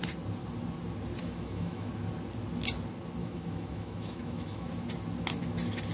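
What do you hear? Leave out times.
Duct tape being pressed and smoothed by hand onto a cardboard tape-roll core: faint rubbing and crinkling.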